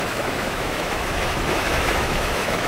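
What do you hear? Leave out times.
Wind buffeting the microphone over rough, choppy sea, with a small boat's outboard motor running underneath as the hull slaps through the waves.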